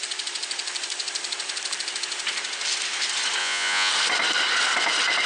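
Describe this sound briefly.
A steady hum.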